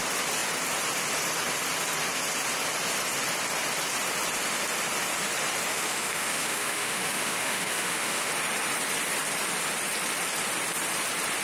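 Heavy, steady rain falling on a paved courtyard and sheet-metal roofs, an even hiss that holds at one level throughout.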